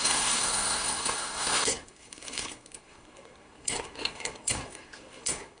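Food sizzling in a frying pan, cutting off about one and a half seconds in, then four light clinks of kitchen utensils about a second apart.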